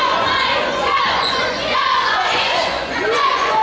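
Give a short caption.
Live college basketball play on a hardwood court.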